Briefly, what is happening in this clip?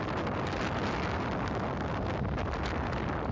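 Strong wind buffeting the camera's microphone: a loud, steady rush of noise with no let-up.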